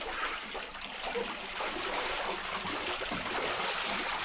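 Water splashing and trickling: a steady rush with small splashes.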